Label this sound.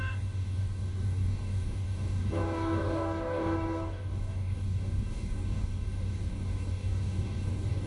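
train horn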